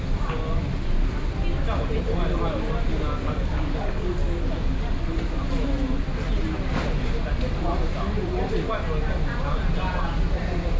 NTU Hospital Station, Taipei City - MRT entrance
in the National Taiwan University Hospital Station, The crowd, Sony PCM D50 + Soundman OKM II